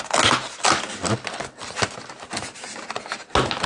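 Cardboard advent calendar door being pried and torn open with a tool: irregular crackling and tearing of cardboard and paper. A quieter stretch falls in the middle, and a fresh burst of crackling comes about three and a half seconds in.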